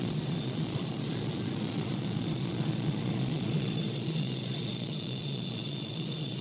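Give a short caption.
Helicopter cabin noise in flight.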